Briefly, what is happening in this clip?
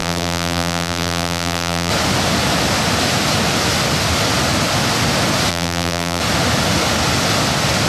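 Waterfall cascading down granite slabs, a steady, even rush of water with no change throughout.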